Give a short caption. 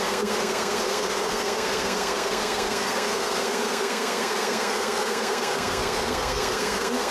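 Many honeybees buzzing in a dense, steady hum around an opened hive whose frames are being lifted.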